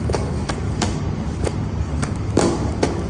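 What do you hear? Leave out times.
High-heeled boot stepping on and crushing a pile of chalk pieces on a concrete floor: irregular sharp cracks and crunches of chalk breaking, with heel taps.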